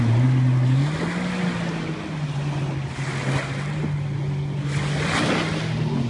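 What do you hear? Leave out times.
Jet ski engine droning across the water, its pitch repeatedly dipping and rising again as the throttle changes.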